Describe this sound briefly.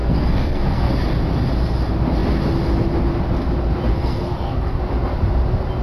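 Running noise heard from inside a JR Nambu Line commuter train car as it travels between stations: a steady rumble of wheels on rails and the moving car.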